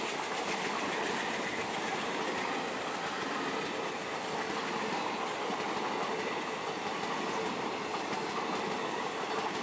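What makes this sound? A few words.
train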